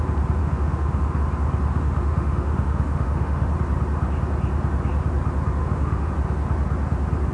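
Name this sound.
engine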